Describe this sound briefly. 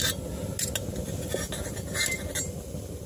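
Metal chopsticks clinking and scraping against a metal mess-tin lid used as a plate while eating ramen noodles.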